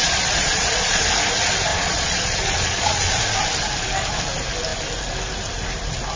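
Chopped onions and ginger-garlic paste sizzling as they fry in hot oil in a pressure cooker. The sizzle grows a little quieter toward the end.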